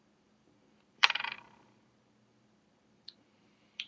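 A short, sudden mouth and breath sound from a man who has just sipped beer from a glass, about a second in and fading within half a second, followed by two faint clicks near the end.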